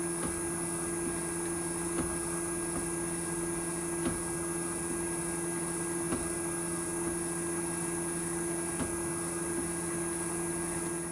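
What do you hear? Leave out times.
Drill press spindle running with a steady whine while a 2 mm drill bit bores through a small aluminium block, with a few faint ticks.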